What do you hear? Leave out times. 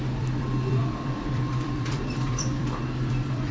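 Steady low hum of indoor room tone, with a few faint clicks.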